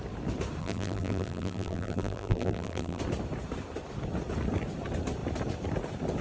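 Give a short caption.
Express passenger train running, with a steady rumble of wheels on rail and the clickety-clack of rail joints.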